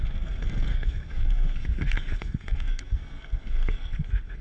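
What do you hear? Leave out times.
Mountain bike riding fast down a dirt singletrack: tyre noise with frequent sharp rattles and knocks as the bike goes over rough ground, and wind rumbling on the handlebar camera's microphone.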